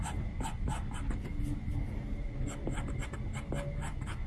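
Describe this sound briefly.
Stylus tip on an iPad's glass screen, drawing.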